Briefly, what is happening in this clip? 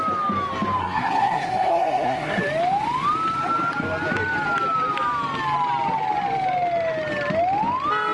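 Ambulance siren on a slow wail: each cycle climbs quickly.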